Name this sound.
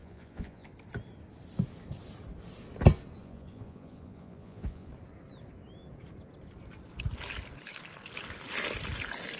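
pouring water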